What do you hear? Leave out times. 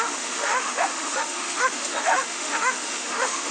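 Aquarium air stone bubbling: a dense, irregular run of short bubbling blips over a steady low hum.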